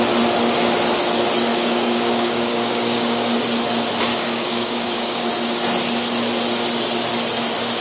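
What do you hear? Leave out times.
Steady hum and hiss of industrial machinery running in a large plant building.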